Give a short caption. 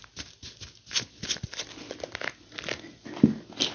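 Gloved hands rubbing, scratching and crinkling over a bare foot and ankle.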